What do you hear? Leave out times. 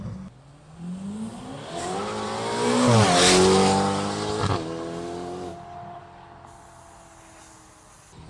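Ferrari GTC4 Lusso T's twin-turbo V8 through an IPE exhaust, accelerating hard.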